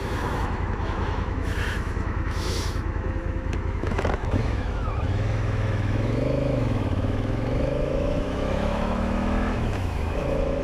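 Cars rush past on the highway, then about four seconds in the Honda Africa Twin's parallel-twin engine pulls away and accelerates through the gears. Its pitch climbs and drops back at each shift, under steady wind rush.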